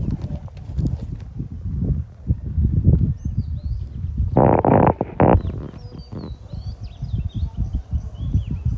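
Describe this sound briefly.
Birds chirping repeatedly over an uneven low rumble of wind on the microphone.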